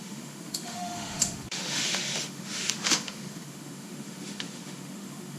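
Steady low hum of workshop machinery, with the rustle and light clicks of gloved hands handling a masked plastic chassis part. A longer burst of rustling comes about two to three seconds in.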